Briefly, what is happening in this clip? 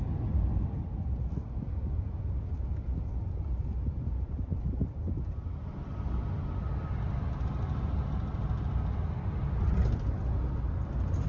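Road and engine noise inside a passenger van's cabin at highway speed: a steady low rumble.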